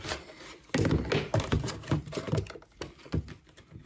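Clicks and knocks of makeup being handled as a lip liner is set aside and a lipstick opened for swatching, with two loud thunks about a second in.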